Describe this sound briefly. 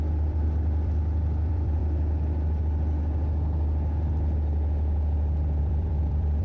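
A Cessna 172's piston engine and propeller running steadily, heard inside the cabin.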